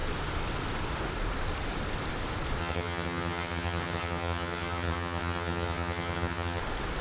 太麻里溪, Taimali Township - Stream
On the river bank, Stream sound